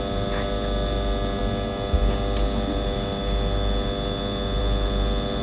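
Small stepper motor on a linear positioning stage running slowly under a Vexta SG8030J pulse controller: a steady electrical hum made of several fixed tones, with a thin high whine above it.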